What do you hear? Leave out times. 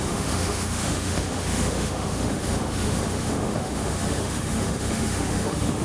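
Truck engine running steadily under way, heard from inside the moving vehicle with road and wind noise.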